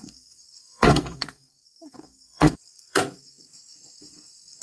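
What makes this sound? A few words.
thuds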